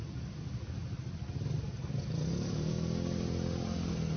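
Low rumble of a motor vehicle engine, with a pitched engine note that swells and then fades over about two seconds past the middle, as the vehicle passes.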